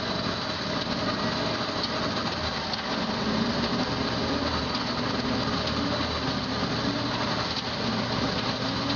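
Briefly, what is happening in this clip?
A skid steer loader running a loader-mounted bale spreader, its beaters shredding a round bale and throwing the material out. Steady, loud machine noise with a thin whine held through it.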